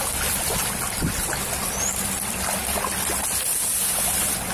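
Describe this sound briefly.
Pond fish, freshwater pomfret (pacu) among them, thrashing and splashing at the surface as they take thrown feed, a steady patter of small splashes.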